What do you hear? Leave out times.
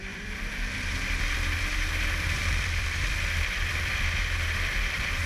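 Snowmobile pulling away.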